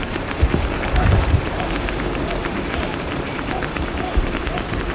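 Ripe banana fritters shallow-frying in hot oil in a non-stick frying pan: a steady sizzle thick with small crackles and pops of spattering oil.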